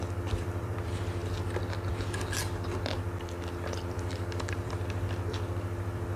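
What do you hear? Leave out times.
Close-miked eating sounds of nasi lemak eaten by hand: fingers pressing and gathering rice on a banana leaf, and mouth chewing. Soft scattered clicks sit over a steady low hum.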